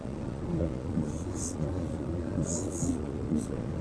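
Pen stylus writing on an interactive display board, a few short faint scratchy strokes as numbers are written, over a faint steady hum.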